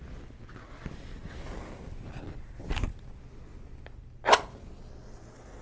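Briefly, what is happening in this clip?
Rustling and small handling clicks.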